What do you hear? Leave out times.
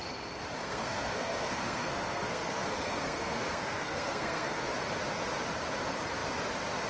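Steady rushing of a waterfall, with a faint high whine over it for the first two thirds.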